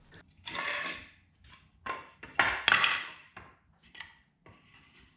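Scrap lumber boards and blocks being set down and slid on a concrete floor: a few separate scrapes and knocks, the longest about half a second in and around two and a half seconds in.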